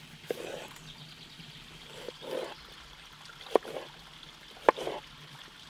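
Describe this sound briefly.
Chef's knife cutting potatoes and ginger on a wooden cutting board, in scattered sharp knocks, over the steady trickle of a small forest stream.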